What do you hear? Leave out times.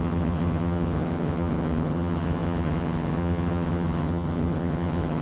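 Paramotor engine and propeller running steadily in flight.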